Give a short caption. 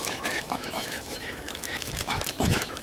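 Rustling and crackling of wooden branches and dry leaf litter being handled and stepped on.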